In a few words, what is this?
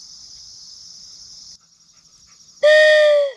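crickets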